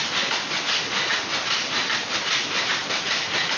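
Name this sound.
ticking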